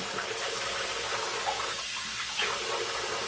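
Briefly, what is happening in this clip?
Water running steadily from a bathroom sink tap, with irregular splashes as cleanser is rinsed off a face.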